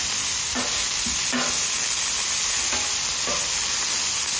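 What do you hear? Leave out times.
Ground beef topped with thin-sliced onions sizzling steadily on a hot Camp Chef flat-top griddle, while steel spatulas press the burgers flat, knocking and scraping on the griddle top.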